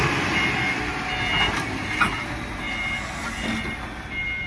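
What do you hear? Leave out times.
A vehicle engine runs steadily.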